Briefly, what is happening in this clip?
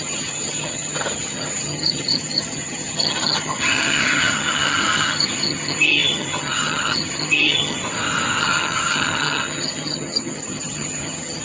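Steady high-pitched insect drone.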